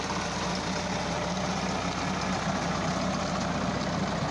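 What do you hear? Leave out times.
Massey Ferguson 260 Turbo tractor's diesel engine running steadily while working a tractor-mounted reaper cutting wheat.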